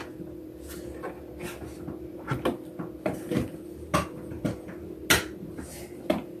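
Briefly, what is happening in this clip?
Sewing machine stopped mid-seam: scattered light clicks and taps as the denim is shifted and handled under the presser foot and needle, with a faint steady hum.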